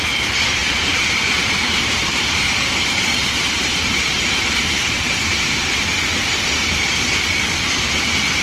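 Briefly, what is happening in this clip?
Long container freight train rolling past at speed.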